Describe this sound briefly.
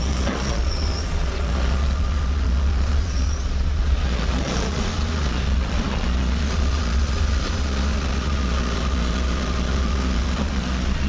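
Hitachi ZX225 crawler excavator's diesel engine running under load while its hydraulics swing the upper structure and move the boom and arm.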